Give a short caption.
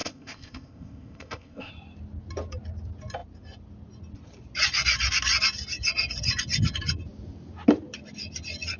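Engine parts being scrubbed and rubbed clean by hand: several spells of fast scraping and rubbing strokes.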